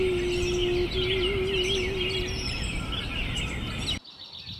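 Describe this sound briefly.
Woodland birds chirping and singing.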